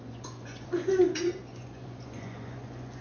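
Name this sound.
cutlery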